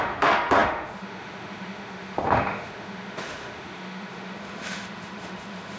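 Three quick wooden knocks, then a single one about two seconds later, as a cherry side panel is driven by hand down into a tight, freshly glued dado joint.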